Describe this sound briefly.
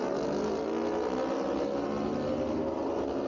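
A group of racing motorcycles coming down the straight, several engines running together, their pitch climbing slowly as they accelerate.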